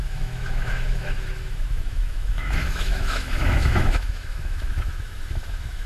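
Toyota 4Runner's engine running under load as the truck crawls over logs and rocks off-road. The rumble grows louder and noisier about two and a half to three and a half seconds in, then settles.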